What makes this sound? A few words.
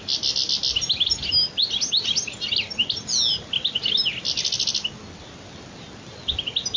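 bird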